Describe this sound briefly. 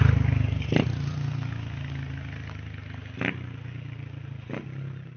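A motor vehicle passing close by.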